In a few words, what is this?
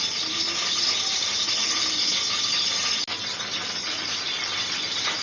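frying oil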